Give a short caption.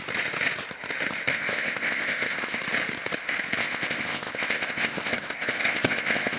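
Broekhoff Crackling Cauliflower, a small category 1 ground fountain firework.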